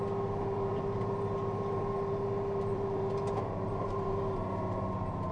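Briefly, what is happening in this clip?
John Deere 6115M tractor running steadily under load while pulling a PTO-driven lime spreader, heard from inside the cab, with a steady whine over the engine hum.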